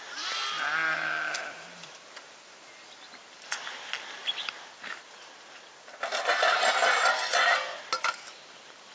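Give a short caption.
Sheep bleating several times, each call wavering in pitch.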